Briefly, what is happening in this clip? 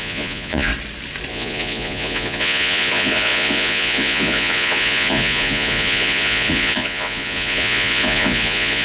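Food frying in a wok on a gas stove: meat sizzling while a metal spatula clicks and scrapes against the pan.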